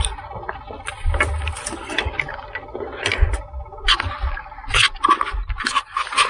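Irregular scrapes, clicks and rustles of a hooked spotted cod being handled on a rocky bank, laid on a measuring tape and held with a lip-grip tool, with louder noisy bursts in the second half. A faint steady whine underneath is a fault in the recording.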